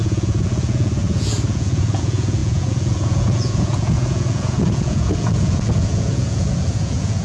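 Steady low rumble of an engine running close by, with no break or change.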